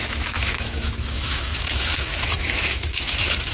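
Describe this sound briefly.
Dry squash vines and leaves rustling and crackling as hands push through them, with several sharp clicks and snips from garden shears cutting a butternut squash stem.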